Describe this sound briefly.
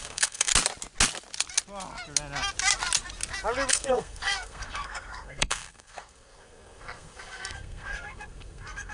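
Canada goose honks.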